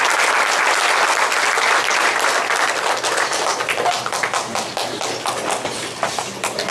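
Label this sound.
applause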